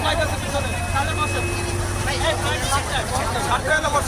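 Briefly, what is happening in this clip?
Crowd of protesters talking and calling out over one another, many voices at once, over a steady low rumble.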